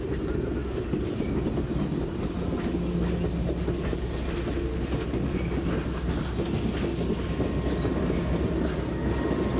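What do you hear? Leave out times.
Passenger cars of a train rolling past close by, their wheels clacking over the rail joints.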